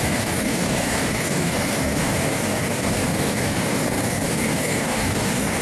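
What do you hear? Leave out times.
Running water of a small mountain brook with irregular splashing as water is scooped onto a face.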